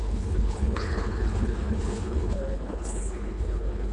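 Steady low rumble of a motor vehicle, with faint voices now and then.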